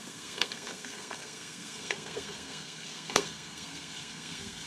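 Probat drum coffee roaster running, a steady hiss of beans tumbling in the drum, with a few sharp clicks, the loudest a little past three seconds in.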